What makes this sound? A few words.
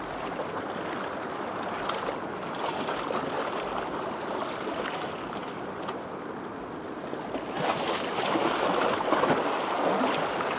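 ocean waves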